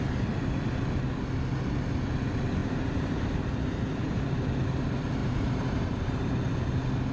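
Steady drone of a small high-wing propeller plane's engine and propeller in flight, with rushing air, heard from inside the cabin.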